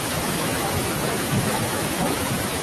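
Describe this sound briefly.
Steady low hiss of static on the live stream's audio, with a few faint soft ticks.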